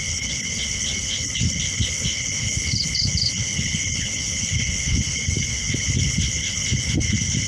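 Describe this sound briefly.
Steady night chorus of crickets and other insects.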